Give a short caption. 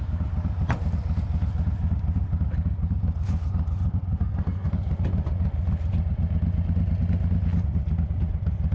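Wheel Horse garden tractor engine running steadily under load, with scattered knocks and clatter from the machine bouncing over rough snow.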